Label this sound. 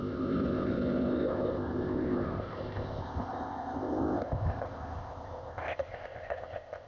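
boat engine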